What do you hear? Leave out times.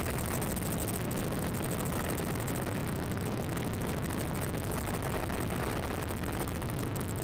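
Helicopter noise heard from on board: a loud, steady rush of rotor and engine noise with no break.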